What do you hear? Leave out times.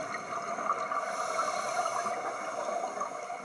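Underwater sound of divers breathing through scuba regulators.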